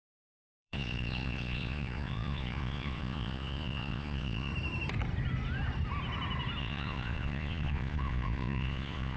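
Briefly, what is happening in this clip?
Dawn chorus of several wild birds: many chirps, whistles and short trills.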